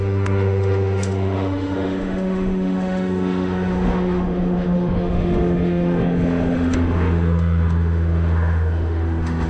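A propeller aircraft engine running steadily, its pitch shifting slowly.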